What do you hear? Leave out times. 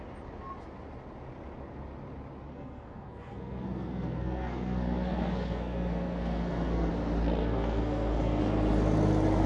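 Semi trucks on a highway: steady road noise.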